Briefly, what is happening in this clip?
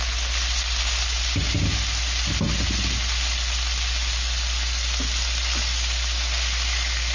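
File fish pieces frying in oil in a non-stick pan, sizzling steadily. The sizzle is muffled under a glass lid.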